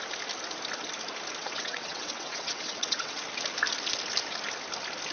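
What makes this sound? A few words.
stream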